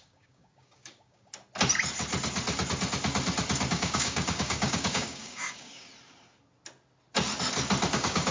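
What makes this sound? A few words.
car engine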